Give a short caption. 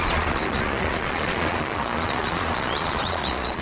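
Small birds chirping in short, high calls, again and again, over a steady hiss of marsh ambience.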